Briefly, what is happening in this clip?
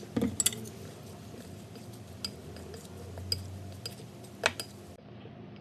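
Sharp clinks and knocks against a ceramic bowl as a salad is dressed and tossed with a wooden utensil.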